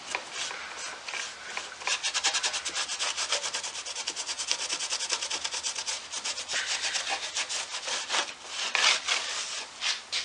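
A cloth pad rubbed briskly back and forth over carved oak, working dark wax into the carvings and wiping it off the high spots. The strokes come quick and even, about six a second, for several seconds, then slow to a few separate wipes near the end.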